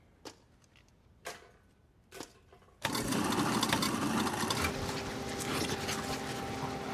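Three soft knocks about a second apart, then a waste-disposal machine starts abruptly about two and a half seconds in and runs with a loud, steady whirring, a steady hum joining under it soon after.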